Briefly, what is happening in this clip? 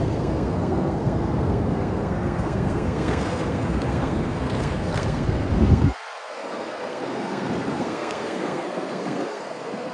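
Ocean surf breaking on a beach: a steady rush of waves.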